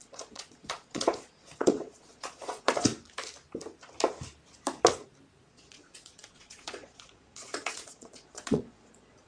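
Kittens scrabbling and bumping on hard plastic: irregular sharp knocks and scratchy scuffs of paws and claws, some of them loud, coming every half second or so.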